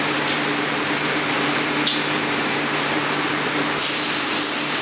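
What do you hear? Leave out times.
Jensen 9364 multi-stage ultrasonic washing line running: a steady machine hum with two low tones, one an octave above the other, over a broad hiss.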